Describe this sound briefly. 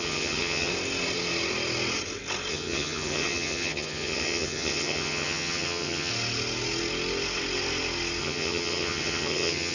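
Bench grinder with a wire brush wheel running.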